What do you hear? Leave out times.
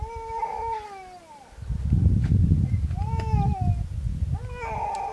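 A cat meowing repeatedly.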